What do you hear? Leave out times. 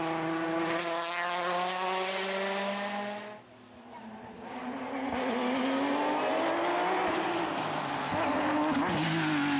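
Rally cars' turbocharged four-cylinder engines at full throttle, several cars passing one after another. Each engine note climbs through the gears and drops at every change.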